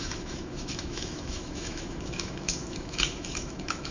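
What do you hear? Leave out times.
Close-miked handling of a glass bottle of dog wine: scattered clicks and crackles from the bottle and its cap.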